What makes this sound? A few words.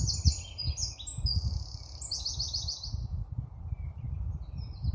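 songbird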